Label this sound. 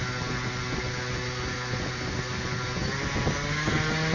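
drone motor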